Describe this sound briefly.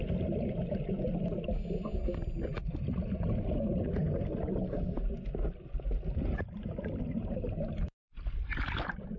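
Underwater sound through a GoPro's dive housing.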